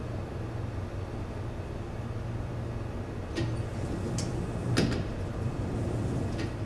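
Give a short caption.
An elevator's sliding door being held open: a steady low hum with a few sharp clicks and knocks from the door.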